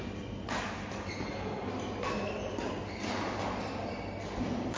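Badminton rackets striking a shuttlecock during a rally: about five sharp cracks at uneven intervals, a second or more apart, each ringing briefly in a large hall, over a steady low hum.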